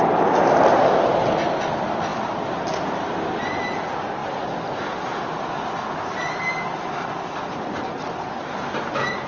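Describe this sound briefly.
Loaded freight cars rolling past at a crawl as the train slows to a stop.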